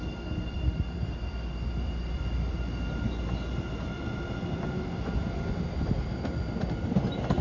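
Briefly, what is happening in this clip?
Passing trains: steel wheels squealing in several steady high tones over a continuous rumble of rolling stock.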